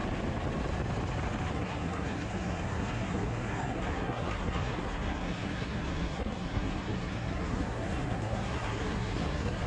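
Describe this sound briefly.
Sodi kart's engine running at racing speed, heard from an onboard camera and mixed with heavy wind noise on the microphone. The sound is loud and steady, with a faint engine note shifting in pitch now and then.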